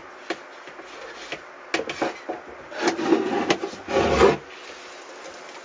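Metal snake hook tapping and scraping against driftwood and bark chips, with a sharp knock about two seconds in. Then a large cobra's body rubs and scrapes over the wood and bark for about a second and a half as it is hooked out.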